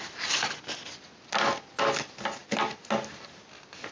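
Sheets of paper being picked up and handled: a run of short rustles and taps, the loudest a little after one and a half seconds and at two seconds in.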